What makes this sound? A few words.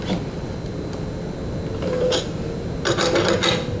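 wrench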